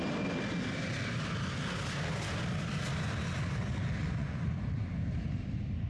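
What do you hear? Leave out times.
Boeing P-8A Poseidon's two CFM56 turbofans at takeoff thrust: a loud, steady jet roar as the aircraft accelerates down the runway past and away.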